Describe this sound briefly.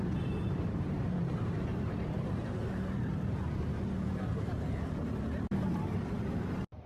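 Steady street traffic from motorcycles and cars passing on a city road, with a continuous engine hum under the noise of passing traffic.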